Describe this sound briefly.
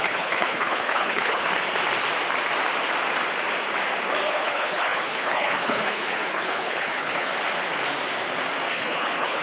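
Audience applauding steadily, with a few faint voices calling out over the clapping.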